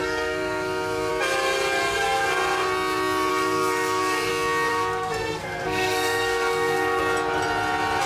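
Several semi-truck air horns sounding together in long, overlapping held notes, with horns joining and dropping out along the way.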